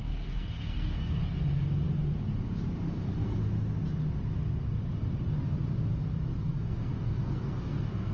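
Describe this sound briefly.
Street traffic: motor vehicles running nearby, a steady low engine noise.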